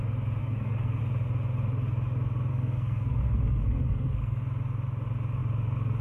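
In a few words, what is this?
motorcycle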